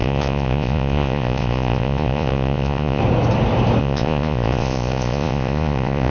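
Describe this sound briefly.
Steady running noise of a Taiwan High Speed Rail 700T train at speed, heard inside the passenger car: a constant low hum under an even rushing noise.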